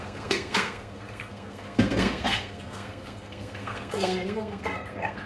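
Kitchenware being handled at the stove: two light knocks about half a second in, then a louder clatter a couple of seconds later, as the blender jug and its lid are put aside and a wooden spoon is taken to the pot.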